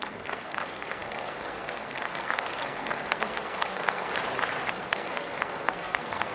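Audience applauding, a steady patter of many hands that builds about two and a half seconds in and eases slightly near the end.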